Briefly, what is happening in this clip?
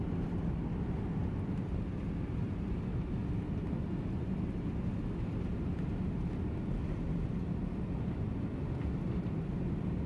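Airbus A330 jet engines running at takeoff power: a loud, steady low rumble that holds without change.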